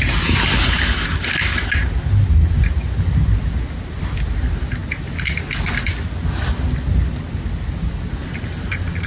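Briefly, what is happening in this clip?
Fingers handling and turning a small toy car: scattered light clicks and faint rubbing, a few at a time with quiet stretches between.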